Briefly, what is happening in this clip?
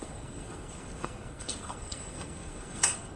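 Close-miked eating sounds: a man chewing with wet mouth clicks, smacks and crunches scattered through.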